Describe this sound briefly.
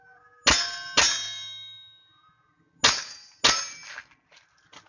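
Gas-powered airsoft Glock 17 pistol firing about fourteen shots at irregular intervals, often in quick pairs, with steel plate targets clanging and ringing on after many of the hits.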